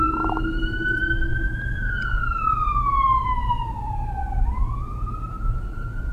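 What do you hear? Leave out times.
An emergency vehicle siren wailing.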